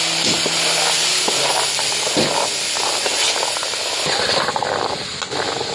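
Surette cochon fruit sizzling in palm sugar in a large metal pan, with a metal spatula clinking and scraping against the pan as the fruit is stirred. The sizzle fades about four and a half seconds in, and the clinks continue.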